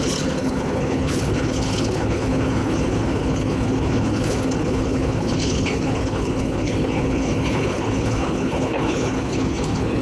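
Heavy diesel engines of an asphalt paver and a dump truck running steadily, with scattered knocks and clanks. A high-pitched hiss joins near the end.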